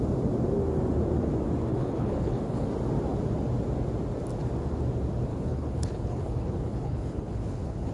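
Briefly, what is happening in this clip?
Steady rush of wind and surf on an open beach.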